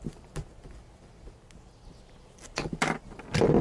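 Small side cutters snipping through the 10-gauge green ground wire of an RV power cord: a few faint handling clicks, then two sharp clicks nearly three seconds in. A louder, duller knock follows just before the end as the hand tools are swapped.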